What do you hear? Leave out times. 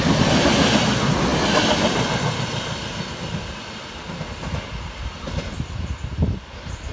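Railway train passing close by.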